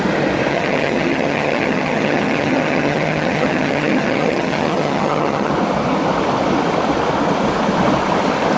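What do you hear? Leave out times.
Small mountain creek flowing over rocks and a low cascade, a steady rush of water heard up close.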